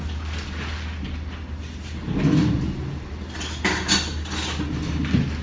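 Kitchen handling clatter: a few sharp knocks and clicks, the loudest a little past the middle, with a dull low rumble about halfway, over a steady low hum.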